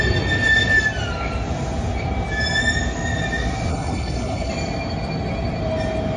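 Railway wheels squealing against the rails as a train rolls along, several high wavering tones over the steady rumble of the train running.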